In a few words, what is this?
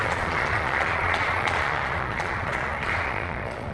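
applause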